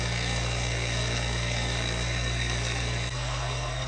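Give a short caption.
Massey Ferguson GC1723E subcompact tractor's three-cylinder diesel engine running steadily while its backhoe digs a trench.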